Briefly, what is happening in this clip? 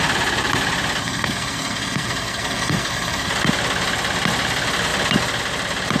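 A hand-held stone striking a wooden peg to drive it into the ground.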